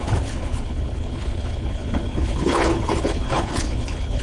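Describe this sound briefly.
A person moving about and handling things: scattered knocks and rustles.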